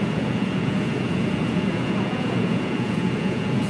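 Metro train braking into the station behind platform screen doors: a steady rumble with a thin high whine, both cutting off with a click near the end as the train comes to a stop.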